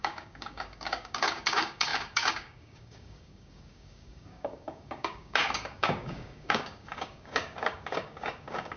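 Irregular clicks and scrapes of a Phillips screwdriver working screws out of the plastic cover of a Minn Kota Riptide trolling motor head. They come in two runs with a pause of about two seconds between them.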